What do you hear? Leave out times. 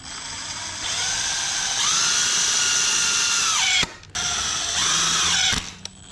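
Makita drill driving a screw through PVC pipe into a plastic board.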